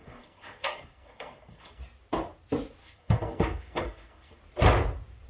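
Scattered light knocks and clunks, the loudest about three and four and a half seconds in.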